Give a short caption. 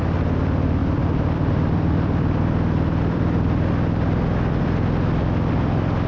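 Motorcycle engine running steadily at road speed, its pitch shifting a little now and then, under constant wind rush on the camera microphone.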